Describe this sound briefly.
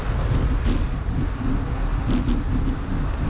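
Wind rushing on a bicycle-mounted camera's microphone over the rumble of the bike rolling along a concrete bridge walkway, with a few light knocks as it goes.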